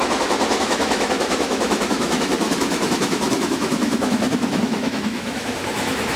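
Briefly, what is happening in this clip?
Harz narrow-gauge steam locomotive hauling a passenger train, its rapid exhaust beats growing louder as it approaches.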